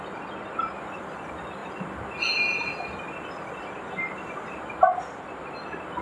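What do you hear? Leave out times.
Gear-cutting machine running as it cuts splines into a steel tractor shaft.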